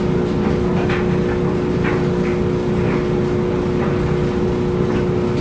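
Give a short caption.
Front-loading clothes dryer running, its drum tumbling a load of clothes with a steady hum and low rumble.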